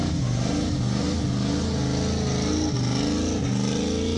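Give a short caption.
Classic pickup truck's engine held at high revs through a long burnout, its pitch wavering slightly up and down, with the rear tyres spinning and smoking on the pad.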